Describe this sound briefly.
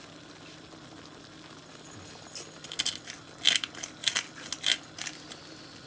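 Hand-twisted salt and pepper grinder cracking seasoning into the pan.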